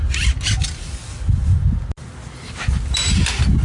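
Handling noise from a hand-held phone microphone: an uneven low rumble with a few short sharp clicks and rattles, around a second in and again near the end.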